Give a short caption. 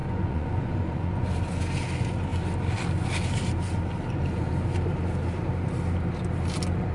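Steady low hum of a car idling, heard inside the cabin.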